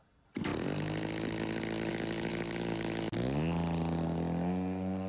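Large RC aerobatic airplane's engine and propeller running at a steady pitch, cutting in abruptly just under half a second in. About halfway through the pitch glides up as the throttle is opened, and near the end it rises again.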